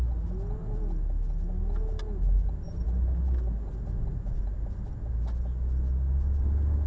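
Steady low rumble of a motor vehicle, with two faint wavering sounds in the first few seconds.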